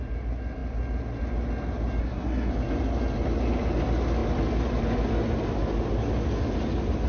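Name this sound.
train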